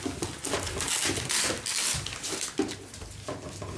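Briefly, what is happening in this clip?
Seven-week-old Parson Russell Terrier puppies playing on newspaper spread over a wooden floor: rustling paper and scrabbling paws.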